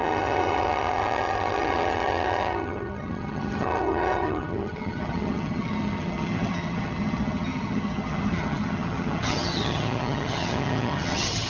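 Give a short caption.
Diesel locomotive of a Norfolk Southern work train sounding its air horn in a series of long blasts as it approaches, with the steady drone of its engine between the blasts.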